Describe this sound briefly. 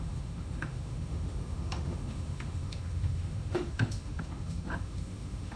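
Beef-wrapped enoki mushroom rolls sizzling steadily on a tabletop electric grill plate, with scattered sharp clicks of chopsticks and utensils against the plate and dishes.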